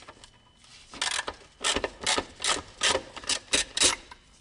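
Ratchet wrench worked in quick back-and-forth strokes on a bolt, about ten short rasping ratchet bursts at roughly three a second, starting about a second in.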